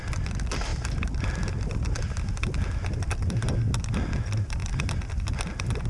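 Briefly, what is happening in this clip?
A wheeled dryland dog rig rattling and jolting over a rough grass track at speed as two huskies pull it, with steady wind rumble on the head-mounted camera's microphone.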